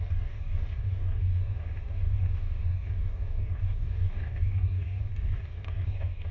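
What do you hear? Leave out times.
Wind noise from the airflow of a hang glider in flight buffeting a wing-mounted camera's microphone: a steady low rumble.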